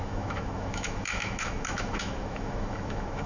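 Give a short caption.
Light clicks and taps of a black plastic housing being handled and pressed into place on a metal assembly fixture, in small clusters, over a steady low hum of factory machinery.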